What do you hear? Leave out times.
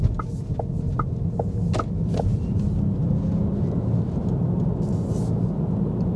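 Inside the cabin of a moving Cupra Born electric car: steady low road and tyre rumble.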